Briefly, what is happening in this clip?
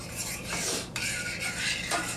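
Metal spoon stirring and scraping in a stainless steel saucepan of onions and garlic in water, making irregular repeated clinks and scrapes against the pan. The scraping is deglazing the pan, lifting the browned bits stuck to the bottom.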